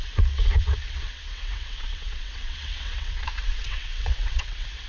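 Bumps and clicks close to the microphone from handling and rope gear, a loud cluster about half a second in and a few lighter clicks near the end, over a steady hiss.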